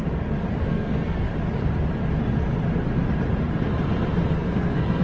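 Electric train running steadily, heard from inside the passenger car: an even rumble of wheels on the rails and the running gear.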